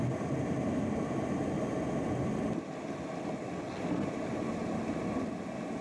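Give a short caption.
UPS delivery truck's engine running under load as its rear wheels spin and churn through deep snow, with steady wind and road noise.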